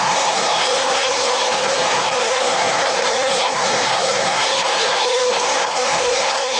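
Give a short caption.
Kärcher vacuum cleaner running steadily with a constant motor whine, with scattered small clicks over it.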